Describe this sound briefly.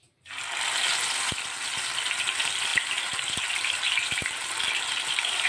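Mustard-flower fritter batter dropped into hot oil in a pan.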